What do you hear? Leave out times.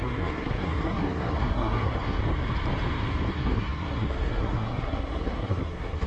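Hero Xpulse 200's single-cylinder engine running as the motorcycle rides along a rough, narrow road, with wind rumble on the camera microphone.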